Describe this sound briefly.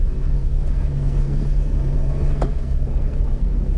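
Toyota Tacoma TRD pickup crawling up a rough, rocky dirt trail.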